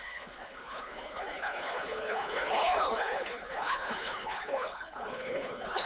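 Several people's voices talking over one another, fading in from silence and growing louder over the first few seconds: a spoken chatter intro opening a hard rock album track.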